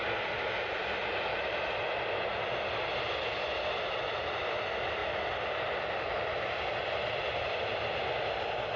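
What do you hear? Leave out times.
The three Pratt & Whitney Canada PW307D turbofans of a Dassault Falcon 8X business jet running at low taxi power: a steady jet rumble with a thin high whine over it, growing slightly louder as the jet draws nearer.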